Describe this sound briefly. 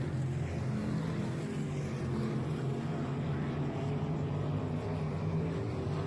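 Several winged sprint cars' V8 engines running hard at race speed, a loud steady drone of many cars at once that swells and fades slightly as they circle the track.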